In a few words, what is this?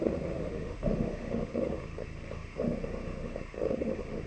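cat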